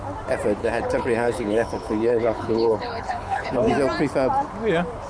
Efford Walk Two: Talking about the memorial - Talking about the memorial
Plymouth, UK, 24 September 2010, ~17:00